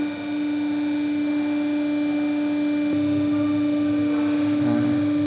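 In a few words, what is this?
hydraulic pump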